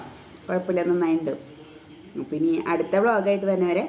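A woman talking in short phrases with brief pauses between them.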